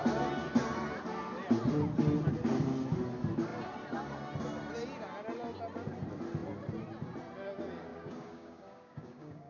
Sevilla, Provinz Sevilla, Spanien - Sevilla, street parade
At a street parade during Big Bang Festival Sevilla. The sound of the belgium street orchestra Hop Frog performing in the public space.
international city sounds - topographic field recordings and social ambiences
Sevilla, Spain